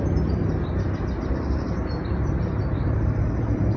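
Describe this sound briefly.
Distant helicopter giving a steady low drone, with small birds chirping over it.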